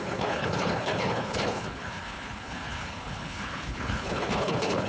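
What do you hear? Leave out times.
Metal ladle scraping and clanking against a steel wok in bursts of quick strokes as vegetables are stir-fried, with pauses between the bursts and a steady rush underneath.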